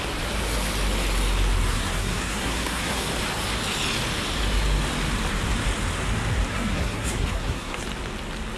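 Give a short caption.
City traffic on a rain-soaked street.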